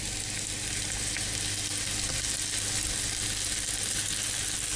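Flour-dusted diced beef searing in a little hot oil in a cast iron pan: a steady sizzle, with two faint ticks about a second apart.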